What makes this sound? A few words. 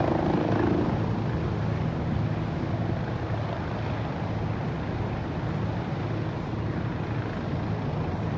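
engine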